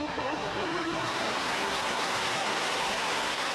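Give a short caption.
Super modified two-wheel-drive pulling truck's engine revving up.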